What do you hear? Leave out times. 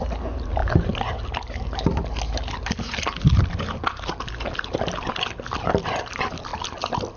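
A golden retriever and a black Labrador retriever eating hand-fed broccoli, carrot, pineapple and other food: irregular quick crunches and chewing, mixed with wet mouth and licking sounds, close to the microphone.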